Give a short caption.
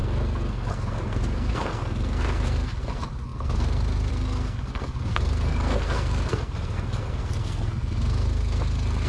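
Small trail motorcycle engine running, with frequent knocks and clatter.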